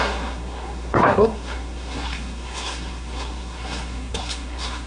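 Wood knocking on wood as the hickory slab is shifted on its support blocks: a short scrape, then one solid knock about half a second in. Faint footsteps follow.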